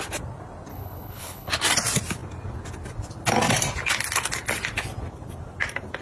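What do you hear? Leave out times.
Plastic and foil drink sachets crinkling and rustling as they are handled and laid down, in several bursts of crackle with short pauses between.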